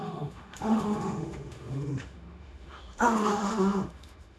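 Small shaggy dog growling in several long, low growls, the loudest about three seconds in. It is guarding its new toy ball, a jealous warning to keep away from it.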